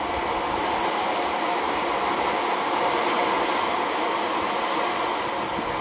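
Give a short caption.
Ocean drum: beads rolling across the skin of a frame drum held flat and slowly tilted, a steady rushing hiss that swells and ebbs.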